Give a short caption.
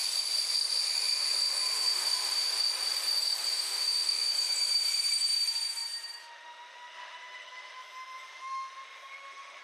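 A Czech Railways passenger coach rolling past with a steady high-pitched wheel squeal.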